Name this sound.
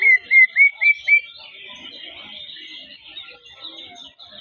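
songbird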